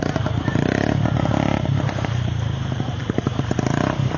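Motorcycle engine running at a steady low pitch, with a crowd's voices mixed in.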